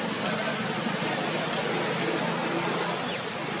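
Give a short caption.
Insects, crickets or cicadas, keeping up one steady, unbroken high-pitched trill.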